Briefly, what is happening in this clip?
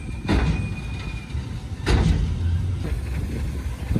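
Heavy diesel earthmoving machinery running with a steady low rumble.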